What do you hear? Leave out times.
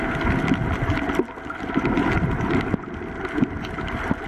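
Muffled underwater sound picked up by a submerged camera: an uneven low rush of water with a steady high-pitched hum running through it.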